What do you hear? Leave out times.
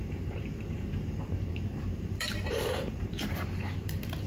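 A person eating noodles: chewing, with a metal fork clinking and scraping against a ceramic bowl.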